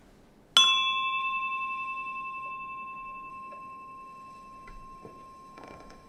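A small brass altar bell is struck once about half a second in to open the worship. It rings with a clear tone and several higher overtones that slowly fade, and the lowest tone is still sounding near the end. Faint knocks follow later.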